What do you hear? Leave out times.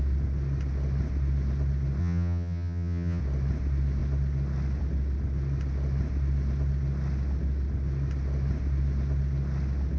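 A small inflatable boat under way: a steady low engine drone, with wind buffeting the microphone and water rushing along the hull.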